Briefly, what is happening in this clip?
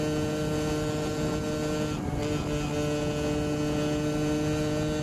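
Small motorcycle engine running steadily at cruising speed, heard from the rider's seat over steady wind noise.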